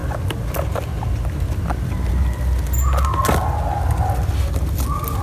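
Guinea pig pup nibbling and moving through hay on a plastic cage mat: scattered small clicks and crackles over a steady low hum. Twice, about three and a half and five seconds in, a brief faint chirping animal call is heard.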